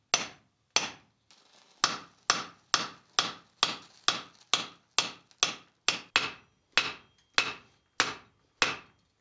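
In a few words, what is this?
forging hammer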